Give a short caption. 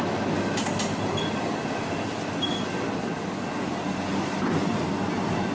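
Freight train of autorack cars rolling steadily past, with a continuous rumble of wheels on rail.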